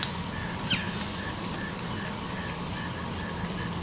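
Insects chorusing in the woods: a steady high-pitched drone with a softer, even chirping beneath it at about five chirps a second. A faint low hum sits under it, and two brief short chirps come early in the first second.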